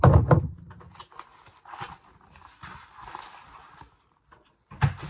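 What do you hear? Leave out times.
Cardboard box being handled and opened.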